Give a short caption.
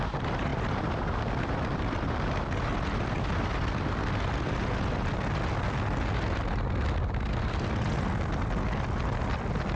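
Steady rush of wind over the microphone of a camera on a motorcycle at road speed, with the motorcycle's engine running underneath.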